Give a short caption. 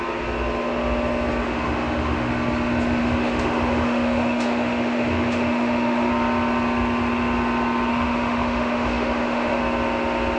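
A motor-driven appliance, like a fan, running with a steady machine hum made of several constant tones.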